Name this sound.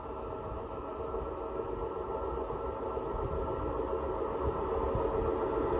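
cricket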